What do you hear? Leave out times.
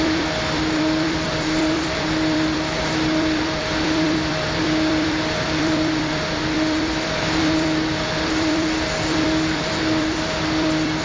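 Electric motors and propellers of a twin-motor FPV model plane running steadily in flight: a held hum whose pitch pulses regularly, over a steady hiss, with a faint high whine.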